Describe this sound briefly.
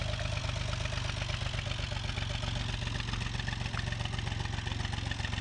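Tractor diesel engine running steadily while driving along, close by.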